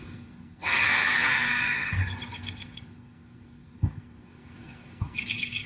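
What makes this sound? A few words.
breathing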